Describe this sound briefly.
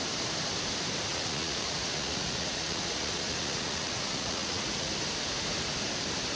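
A waterfall crashing into its plunge pool, heard close up as a loud, steady rush of falling water that never lets up.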